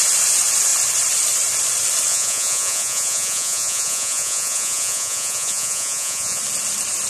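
Washed, drained polao rice sizzling in hot oil and ghee in a cooking pot: a steady hiss, loudest as the rice goes in and easing slightly over the following seconds.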